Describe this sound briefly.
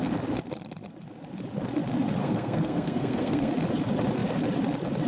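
Wind rushing over the microphone of a bike-mounted action camera, with road noise from riding on tarmac at about 15 mph.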